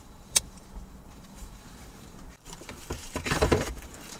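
Baby car-seat mirror being fitted and adjusted on a rear headrest: a sharp click about half a second in, then a louder burst of rattling and rustling about three and a half seconds in.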